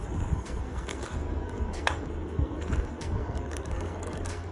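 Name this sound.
plastic bag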